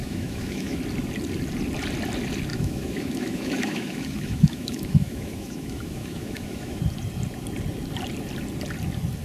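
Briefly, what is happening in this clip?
Wind rumbling on the microphone over lapping, gurgling water.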